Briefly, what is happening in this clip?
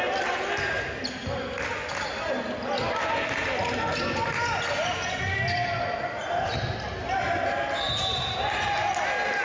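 Basketball game in a gym: indistinct players', coaches' and spectators' voices echoing in the hall, with a basketball dribbling on the hardwood court.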